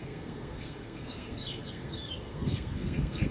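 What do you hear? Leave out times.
Many small birds chirping and tweeting in quick short calls, over a steady low rumble.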